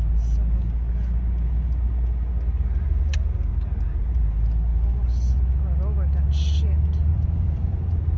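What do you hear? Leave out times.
Car cabin noise while driving on a highway.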